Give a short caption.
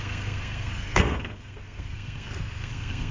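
2016 Toyota Avanza engine idling steadily, its catalytic converter removed.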